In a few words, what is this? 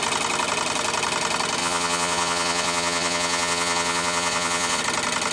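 steam engine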